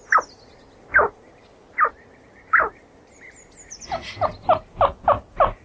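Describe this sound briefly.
Chinchilla squeaking.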